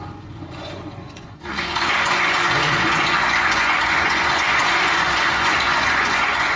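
Audience applauding, breaking out suddenly about a second in and going on steadily.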